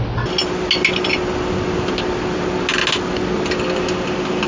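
Metal spoon clinking and scraping against a glass measuring cup while stirring cocoa powder into hot coffee: a few separate taps, then a quick run of clinks about three seconds in, then lighter ticks.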